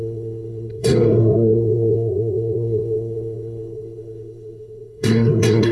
Hitting metal tray
bell, Clang, metal, metallic